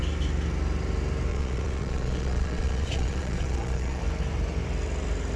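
An engine running steadily with a low, even hum, and a few brief sharp high sounds over it.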